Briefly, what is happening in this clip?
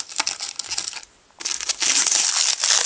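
Clear plastic wrapping crinkling as it is handled around an external hard drive.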